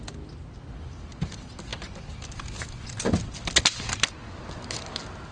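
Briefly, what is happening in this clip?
Metal crutches clicking and rattling as someone gets out of a car and stands up on them, over a steady low background rumble. There are many sharp clicks and knocks.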